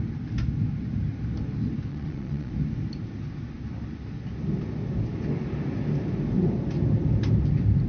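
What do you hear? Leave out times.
Thunder rolling in long, low rumbles during night rain.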